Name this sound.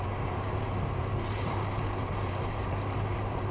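hum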